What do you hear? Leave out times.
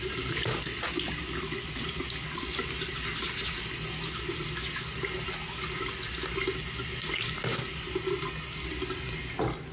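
A water tap running steadily into a sink, with a few short clinks and knocks.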